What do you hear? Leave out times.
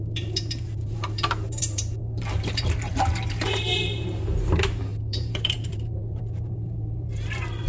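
Rice and dal (mung, masoor and matar) frying and being stirred with a metal ladle in an aluminium pressure cooker.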